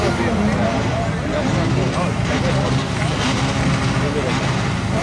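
Several standard-class autocross cars' engines idling and revving together on the start line, a dense steady engine noise with the pitch wavering as drivers blip the throttle. Voices can be heard over it.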